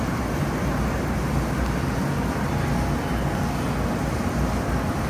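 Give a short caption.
Steady rushing background noise with a low rumble, unbroken and even in level throughout.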